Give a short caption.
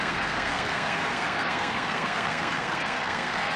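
Steady rushing noise of a large crowd filling a big hall, holding level throughout with no single voice standing out.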